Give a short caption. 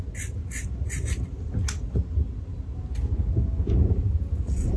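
Scissors snipping through thick curly hair, cutting off heat-damaged ends.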